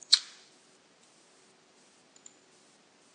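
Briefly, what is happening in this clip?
A few sharp computer mouse clicks over near silence.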